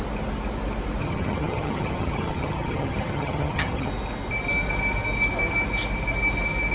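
Steady low rumble of a running vehicle, with a steady high-pitched tone coming in about halfway through.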